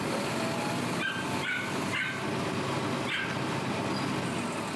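Lorry-mounted crane's engine running steadily during the lift. Four short high-pitched sounds rise over it between about one and three and a half seconds in.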